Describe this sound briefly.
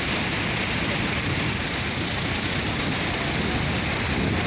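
Steady rushing of water spilling over the rim of a large plaza fountain into its basin.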